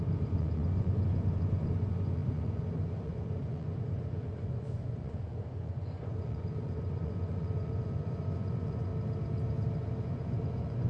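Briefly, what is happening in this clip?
Cabin sound of a 2010 NABI 40-SFW transit bus under way.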